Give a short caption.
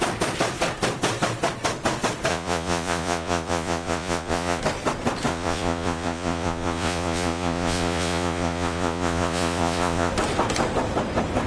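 A long train of loaded coal hopper wagons rolling past close by, their steel wheels clattering over the rail joints in a fast, even rhythm.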